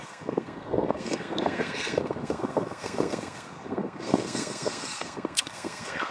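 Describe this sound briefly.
A person walking over rough grass: footsteps and rustling.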